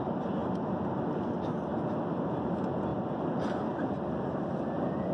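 Steady roar of an airliner cabin in flight: jet engine and airflow noise heard from a passenger seat, with no change in level.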